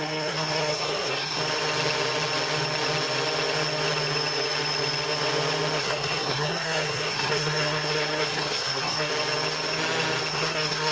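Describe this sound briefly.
Electric motors and propellers of an octocopter running steadily in flight, heard close up from on board: many steady humming tones with a thin high whine on top.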